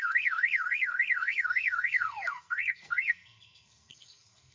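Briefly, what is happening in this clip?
Newly installed aftermarket car alarm siren on a Toyota Corolla going through its warning test.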